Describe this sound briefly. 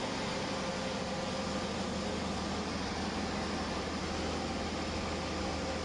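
2015 Paccar MX13 inline-six diesel engine idling steadily on a test stand.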